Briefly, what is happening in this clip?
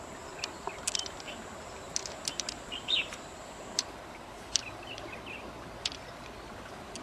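Hands working opened freshwater mussels and their pearls: scattered small clicks and taps of pearls and shell.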